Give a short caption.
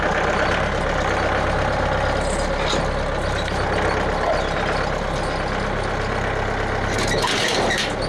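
Compact tractor engine running steadily while it carries a heavy log slung under its front-loader forks, with a few short knocks.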